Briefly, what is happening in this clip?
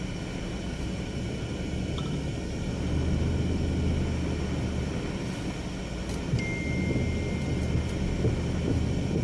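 Hurricane-force wind and heavy rain: a steady low rumble of gusts on the microphone.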